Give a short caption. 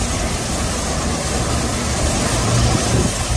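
The Waikato River rushing over Huka Falls.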